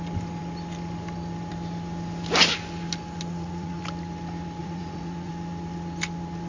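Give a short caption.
A steady low hum with a fainter, higher steady tone, the sound of an electric trolling motor pulling the boat while longlining, under scattered light clicks from rod and reel handling.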